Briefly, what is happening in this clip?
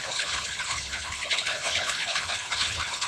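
Steady rushing of fast-flowing water in a concrete-lined irrigation ditch.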